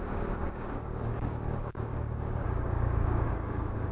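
Bajaj Dominar 250 motorcycle's single-cylinder engine running at highway cruising speed, with steady road noise from riding. The sound drops out for an instant about two seconds in, and the low rumble grows louder soon after.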